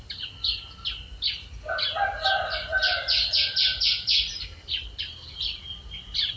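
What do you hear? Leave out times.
Pied fantail calling.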